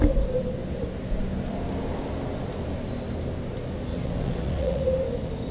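A coil of stainless-steel fence wire being twisted backwards and slid off a steel rebar rod by hand: faint scraping of wire on the rod, with short squeaks near the start and again about four and a half seconds in.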